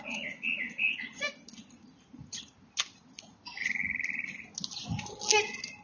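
Small birds calling: a few quick chirps in the first second and a rapid, even trill about four seconds in, with another call near the end. Scattered sharp clicks run through it.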